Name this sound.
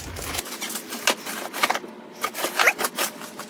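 screws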